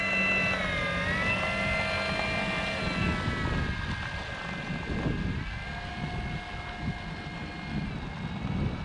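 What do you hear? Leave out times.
Electric motor and propeller of a Flex Innovations RV8 G2 60E model plane whining, its pitch swinging up and down again and again as the throttle is worked.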